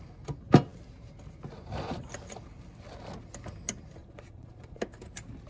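Hands handling nylon fuel lines and their fittings in a truck's engine bay: scattered clicks and knocks with some rustling, the sharpest click about a second in.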